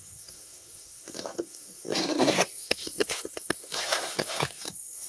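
Irregular rustling, scuffing and clicks, as of someone moving about and handling things, starting about a second in over a quiet outdoor background.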